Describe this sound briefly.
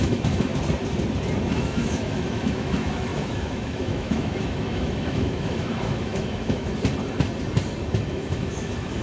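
LHB coaches of the Tejas Rajdhani Express rolling past on the adjacent track at close range. It is a continuous rumble of steel wheels on rail with clickety-clack over the rail joints.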